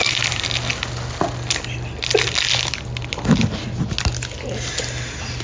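Clear plastic wrapper on a small advent-calendar candy crinkling as it is unwrapped and handled, in short scattered bursts, with one sharp click a little past four seconds in.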